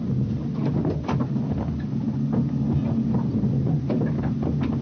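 Jeep engine running while driving over a rough dirt track, heard from inside the cabin, with irregular knocks and rattles as the vehicle bumps along.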